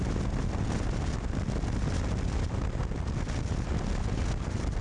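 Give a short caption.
Steady wind rush on the microphone of a moving motorcycle, with its engine running underneath. The rush is loud and even, heaviest in the low end.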